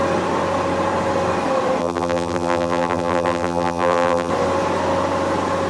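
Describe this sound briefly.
Siemens Desiro electric multiple units on the move.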